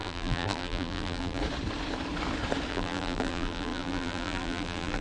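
Mountain bike rolling over a rocky dirt trail: a steady rumble of tyres on dirt and stones, with the rattle of the bike and a few light clicks.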